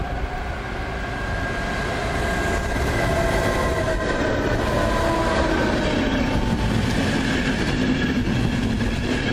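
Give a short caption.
Double-deck electric passenger train approaching and passing close by at speed.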